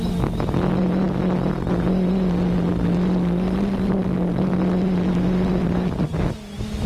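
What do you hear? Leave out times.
3DR Solo quadcopter's electric motors and propellers humming, heard from the GoPro it carries, with wind buffeting the microphone.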